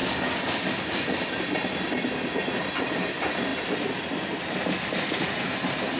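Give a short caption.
Freight train of covered hoppers and tank cars rolling past close by.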